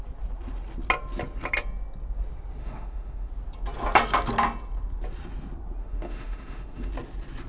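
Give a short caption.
Scattered knocks and metallic clinks as split wood is loaded into a Cubic Mini wood stove's firebox and its steel door is handled, with a freshly lit kindling fire burning inside.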